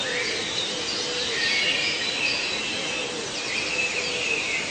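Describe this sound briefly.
A chorus of many birds chirping and singing at once: short, quick calls and sweeping notes overlapping without a break, over a faint background hiss of forest ambience.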